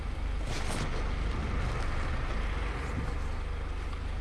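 Street traffic: a steady low rumble of passing and idling vehicles with wind on the microphone, and a brief crackle about a second in.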